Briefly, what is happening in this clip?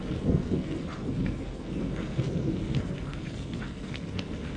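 Steady rain falling, hissing evenly.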